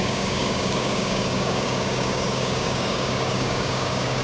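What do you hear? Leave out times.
Old combine harvester running steadily, its engine and threshing machinery working while it harvests wheat.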